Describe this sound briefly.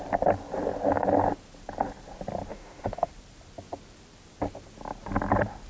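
Muffled underwater knocks and clicks with stretches of rushing noise, as picked up by a submerged camera among a crowd of fish.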